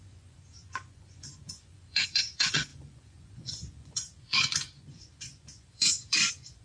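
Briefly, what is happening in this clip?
Metal bolts and the aluminium throttle body clinking against the ported aluminium intake manifold as the throttle body is fitted and its bolts started by hand: scattered sharp clinks, several in quick groups.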